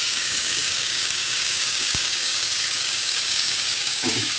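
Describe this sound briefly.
Chopped vegetables (cauliflower, pumpkin, potato and beans) frying in hot oil in a nonstick pan with a steady sizzle, turned now and then with a plastic spatula.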